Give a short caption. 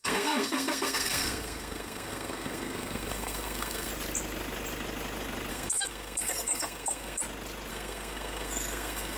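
A vehicle engine idling steadily with a low hum.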